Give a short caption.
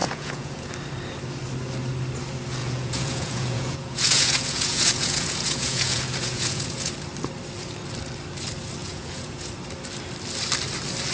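Bare hands digging through dry, loose garden soil and pulling up dead potato vines to unearth potatoes, rustling and scraping in several bouts.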